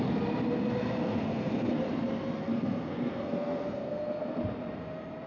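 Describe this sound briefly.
Tobu electric commuter train pulling out of the station and accelerating away. Its motors whine, rising steadily in pitch over the rumble of the wheels.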